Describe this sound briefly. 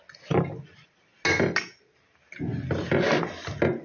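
Close-up eating sounds: a person chewing meat and smacking her lips between bites, with short clicks and taps from fingers and food on a plate, coming irregularly with brief pauses.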